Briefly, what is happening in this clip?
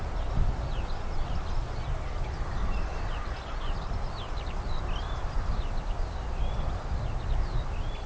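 Low, uneven rumble of a pair of Class 37 diesel locomotives heard from afar as they climb away up an incline.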